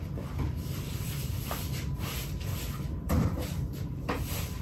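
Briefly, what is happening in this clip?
Light knocks and rubbing from household things being handled in a small room.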